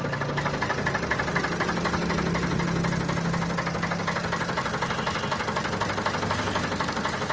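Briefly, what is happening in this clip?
Ford 4600 tractor's three-cylinder diesel engine idling steadily.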